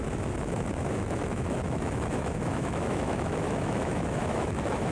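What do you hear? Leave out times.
Wind rushing over the microphone of a Honda CTX1300 motorcycle cruising at steady road speed, with its V4 engine and tyre noise underneath. The sound stays even, with no gear changes or revving.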